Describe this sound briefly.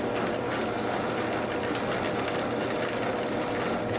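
High-powered countertop blender running at speed, chopping chunks of raw pork into mince, with a steady motor whine.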